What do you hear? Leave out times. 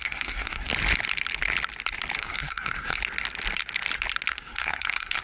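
Heavy rain hitting a helmet-mounted GoPro camera's housing close to the microphone: a steady, thick crackle of drops.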